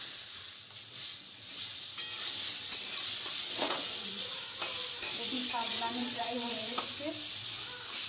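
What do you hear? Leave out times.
Pieces of hog plum (amra) sizzling in hot oil in an aluminium kadai while a steel spatula stirs and tosses them, scraping and now and then knocking against the pan.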